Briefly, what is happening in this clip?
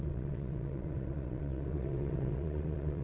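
Steady low rumble of a car heard from inside the cabin, its engine and tyres running at low speed through shallow floodwater on the road.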